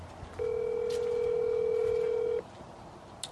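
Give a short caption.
Telephone ringback tone from a phone on speaker.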